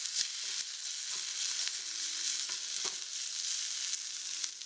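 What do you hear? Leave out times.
Diced pork frying in a tiny metal wok, a steady sizzle, with a small wooden spatula stirring and scraping against the pan in little clicks.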